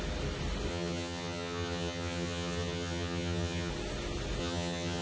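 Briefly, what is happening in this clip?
Steady machine-room noise from a running SMT production line: an even rushing noise from fans and ventilation, with a low steady hum underneath.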